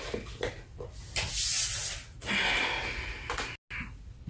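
Handling noise from a nail gel kit's packaging: a plastic storage case and a cardboard card being set into the box, giving brief rustling and scraping sounds, the longest for about a second, with a few light knocks.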